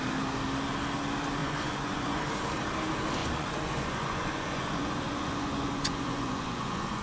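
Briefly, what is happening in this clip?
Off-road 4x4's engine heard from inside the cab under load on loose sand, its pitch rising and falling several times as the driver works the throttle, over a steady rumble of drivetrain and tyres.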